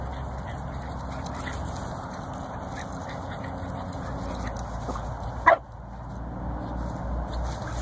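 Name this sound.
dog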